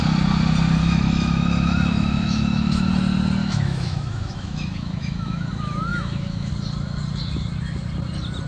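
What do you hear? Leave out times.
Motor vehicles passing on the road.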